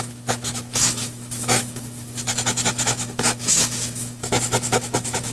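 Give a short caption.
Ballpoint pen scratching on paper while drawing, in many short, irregular strokes.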